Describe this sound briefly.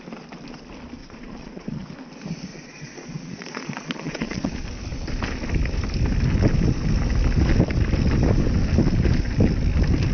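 Wind buffeting the microphone of a mountain-bike action camera on a fast dirt-trail descent, with many short knocks and rattles from the bike over the rough ground.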